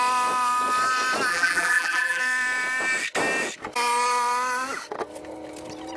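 Jigsaw cutting through plywood, its motor running with a steady whine that dips briefly in pitch under load a little before one and a half seconds in. It cuts out briefly about three seconds in, runs again, then stops about four and a half seconds in.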